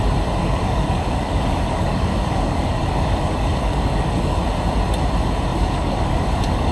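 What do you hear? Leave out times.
Steady low rumble and air rush inside the cabin of a parked car that is running, unchanging throughout.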